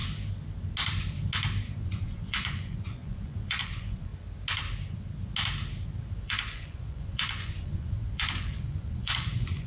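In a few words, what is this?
keyboard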